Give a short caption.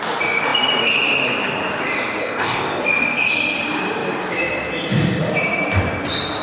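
Table tennis balls being hit and bouncing on the tables in rallies at several tables, many sharp clicks echoing in a large hall, with short high shoe squeaks on the sports floor and voices in the background.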